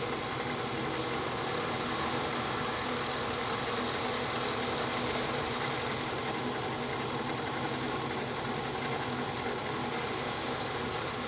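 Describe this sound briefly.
A few sharp clicks and knocks.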